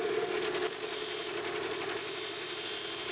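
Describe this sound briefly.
Bench grinder running with a steady hum while a strip of HSS hacksaw blade is pressed against the spinning wheel again and again, each touch a short hissing grind of steel.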